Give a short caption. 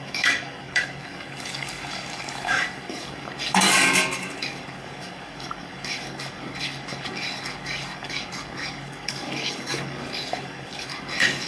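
A spoon scraping and knocking against an aluminium pot while vigorously stirring thick cornmeal porridge.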